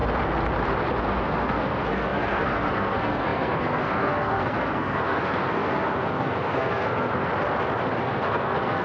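Steady rush of wind on the microphone and water hissing and slapping under a windsurf board planing at about 30 to 40 km/h.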